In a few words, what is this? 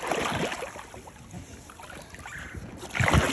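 water splashing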